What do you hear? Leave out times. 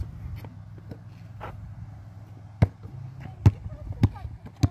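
Basketball bouncing on an outdoor court.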